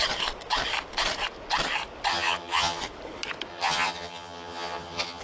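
Knife scraped down a fire steel over a small steel wood-burning stove, about two strokes a second, throwing sparks into bark tinder. The strokes stop about four seconds in as the tinder catches, leaving faint crackling.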